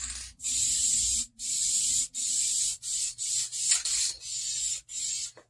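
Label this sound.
spray paint can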